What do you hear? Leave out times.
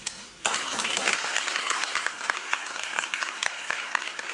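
Audience applauding.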